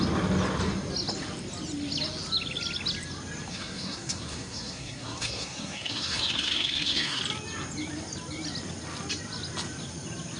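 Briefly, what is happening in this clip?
Small birds chirping and trilling now and then over a quiet outdoor background.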